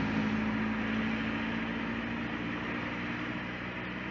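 A road vehicle passing on the highway: a steady engine hum with tyre noise that slowly fades as it moves away.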